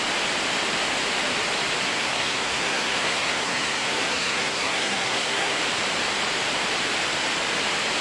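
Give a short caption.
Steady rush of running water, like a small waterfall spilling down a rock face.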